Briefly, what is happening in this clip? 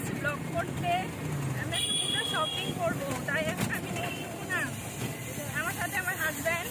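A woman talking over the steady rumble and road noise of a moving rickshaw, heard from inside its cab.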